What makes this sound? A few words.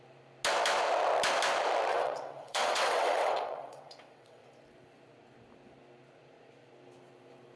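pistol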